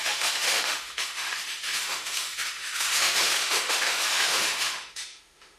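Brown paper bag of freshly microwave-popped popcorn crinkling and rustling as its folded-over top is unfolded and opened by hand. The crackle cuts off suddenly about five seconds in.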